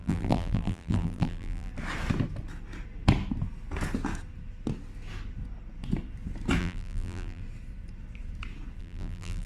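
Irregular plastic clicks and knocks of scanner battery modules being pushed into and lifted from a row of linked charging cradles, then of the glove scanner being handled; the loudest knock comes about three seconds in.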